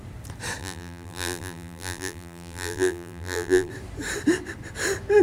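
A man sobbing close to a microphone: about ten short, broken cries and gasping in-breaths, roughly two a second.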